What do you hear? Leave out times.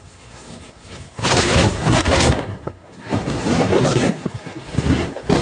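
Handling noise from a phone being held and covered: rustling and rubbing against the microphone.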